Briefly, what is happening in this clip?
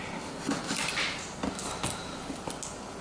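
Hands handling a cardboard product box to open it: a few light, scattered taps and scrapes on the cardboard.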